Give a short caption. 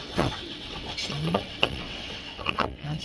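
Scattered metal clinks and knocks of parts, tools and hands as the fuel pump is worked into place on a Toyota 2KD diesel engine.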